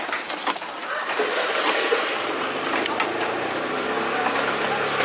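A steady hiss with a few sharp clicks, and an engine running steadily from about halfway through.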